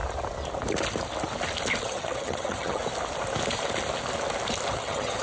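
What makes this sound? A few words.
frying oil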